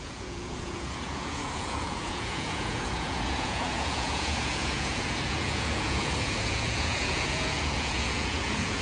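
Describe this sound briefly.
Road traffic on a wet street: cars going by with tyre hiss on the wet road and engine rumble.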